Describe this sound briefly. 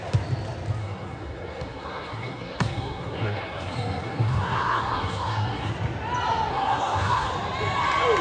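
Indoor volleyball rally in a gym: ball hits and players' and spectators' shouts and cheers.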